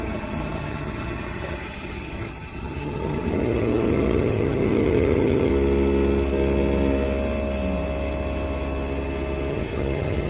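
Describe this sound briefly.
CNC-controlled Clarke mill/drill machining aluminium connecting rods: the machine runs steadily.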